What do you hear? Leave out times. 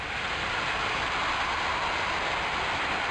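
A train passing at speed.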